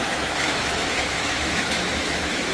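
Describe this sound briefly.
Lionel O-27 Alco diesel model trains running on three-rail tinplate track, a steady motor whir and wheel rumble that swells slightly a couple of times.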